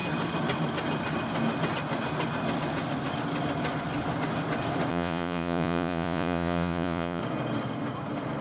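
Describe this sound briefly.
Steam traction engines, among them the Super Lion crane engine, working under load hauling a timber trailer: a rapid rhythmic clatter of exhaust beats and motion over a steady mechanical rumble, the clatter most pronounced in the first part.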